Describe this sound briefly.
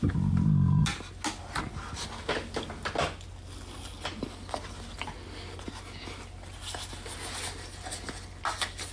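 Tabletop handling sounds.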